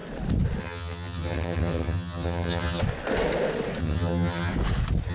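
Mountain bike ridden over a bumpy grass trail, heard from a handlebar-mounted camera: wind buffeting the microphone and a low tyre rumble, with heavy thumps as the bike hits bumps about half a second in and again near the end, and a couple of sharp clicks in the middle.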